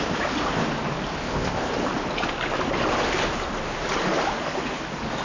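Sea water lapping and splashing around a kayak inside a sea cave, with scattered paddle splashes and a low rumble of wind on the microphone.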